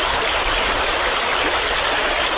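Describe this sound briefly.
Steady, even rush of water on a river estuary, with a few brief high bird chirps scattered through it.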